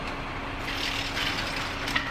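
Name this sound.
engine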